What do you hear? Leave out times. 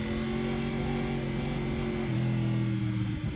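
Yamaha R1's crossplane inline-four, fitted with an Akrapovič titanium exhaust, accelerating hard at high speed. Its note climbs and drops back at each quick upshift.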